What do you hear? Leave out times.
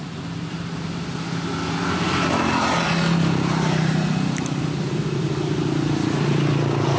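A motor engine running past.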